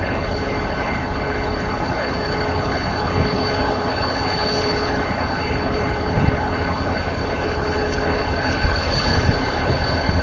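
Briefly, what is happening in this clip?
Diesel locomotives running in a rail yard as the Rocky Mountaineer passenger train moves slowly past.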